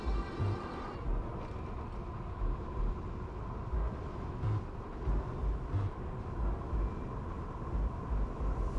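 Wind buffeting a microphone during an e-bike ride: loud, irregular low rumbling gusts over a steady rushing noise, with a faint steady tone.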